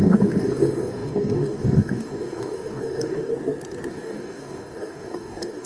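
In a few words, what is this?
scuba bubbles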